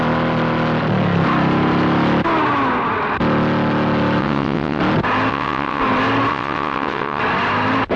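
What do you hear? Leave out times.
Motorcycle and jeep engines revving in a chase, their pitch rising and falling over a noisy rush.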